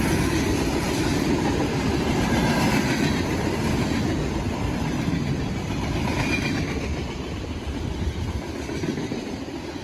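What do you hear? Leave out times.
CSX freight train rolling past, its cars making a continuous sound of steel wheels on rail.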